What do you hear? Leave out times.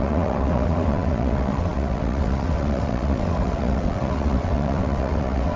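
Volvo B11R coach heard from its cab while cruising at highway speed: steady engine, tyre and wind noise, the tyres running on a wet road.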